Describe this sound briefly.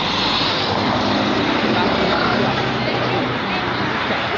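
Steady outdoor rumble with faint voices in the background.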